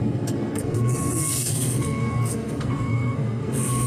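JCB telehandler's diesel engine running, heard from inside the cab, with its reversing alarm starting about a second in and beeping about once a second as the machine backs up. Two short hisses are heard along with the beeps.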